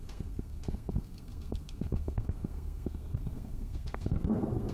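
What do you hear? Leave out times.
Thunder rumbling low and continuous, with frequent short crackles.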